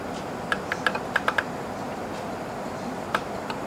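Small plastic buttons on top of a Sony ICF-C1T clock radio clicking as they are pressed over and over to set the alarm time: a quick run of about eight clicks in the first second and a half, then a few more near the end, over a steady hiss.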